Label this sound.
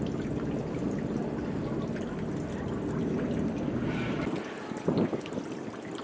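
water fountain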